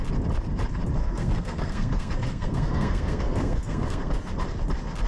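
Quick, even running footfalls, about three a second, picked up by a head-mounted action camera over a steady low rumble of wind and camera jostle.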